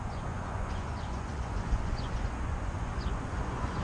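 Steady low outdoor rumble, with short high chirps that fall in pitch, repeating about once a second.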